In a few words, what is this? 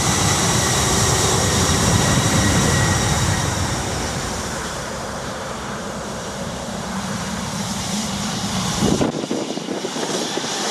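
jet engine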